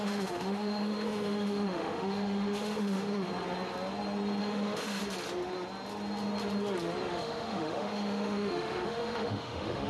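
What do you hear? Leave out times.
Bissell Helix upright vacuum cleaner running steadily over carpet with a high whine, its motor pitch dipping briefly now and then as the head is worked over the rug. A few sharp crackles of debris being sucked up.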